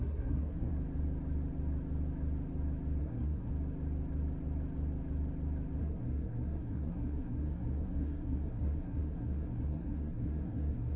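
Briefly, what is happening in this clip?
Diesel engine of a single-deck bus idling steadily while the bus stands still, heard from inside the passenger saloon as an even low throb.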